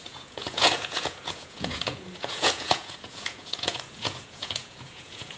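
Small irregular crinkles and clicks of hands twisting plastic-insulated wire leads while joining a ceiling fan's motor wires to the capacitor.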